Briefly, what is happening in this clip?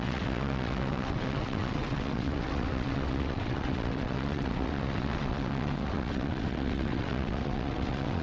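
Sport motorcycle riding at speed.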